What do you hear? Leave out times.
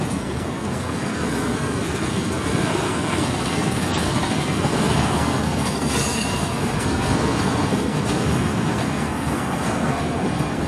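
Freight train of flatcars rolling past: a steady rumble and clatter of steel wheels on the rail.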